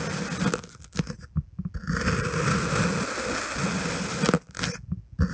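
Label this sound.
kinetic sand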